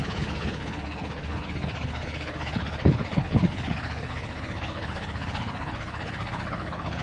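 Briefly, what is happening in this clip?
Marine diesel engine idling steadily, heard across the deck.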